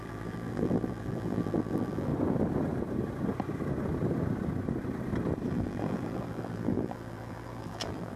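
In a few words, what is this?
motorcycle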